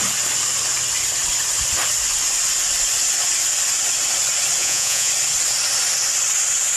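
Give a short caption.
Whole tilapia deep-frying in hot oil, a steady sizzle of bubbling oil throughout.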